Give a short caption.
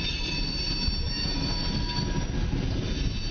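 Coal train's open-top cars rolling slowly past with a steady low rumble and continuous high-pitched wheel squeal. Several squealing tones at different pitches start and stop across each other.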